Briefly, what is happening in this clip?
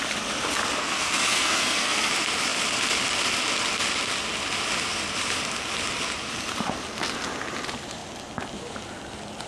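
Potassium nitrate and sugar smoke mixture, set in candle wax, burning in a foil-wrapped cap.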